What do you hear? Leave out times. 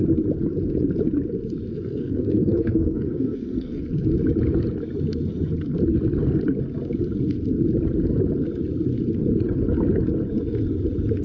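Muffled underwater rumble from a submerged camera in a waterproof housing.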